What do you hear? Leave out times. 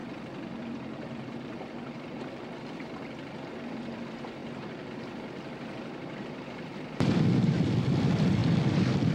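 Boat engine running steadily, a low hum heard from on board.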